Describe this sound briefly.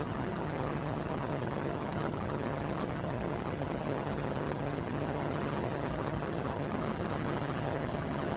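Steady rush of wind over a fixed-wing FPV model plane's airframe and onboard camera microphone as it glides down with its motor throttled back.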